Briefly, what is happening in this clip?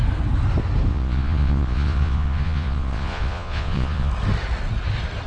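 Steady, loud rumble of a moving bike with wind buffeting the microphone.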